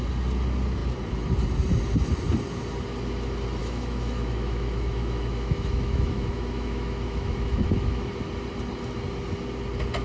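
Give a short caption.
JCB telehandler's diesel engine running steadily while it holds a Land Rover Defender over a trailer.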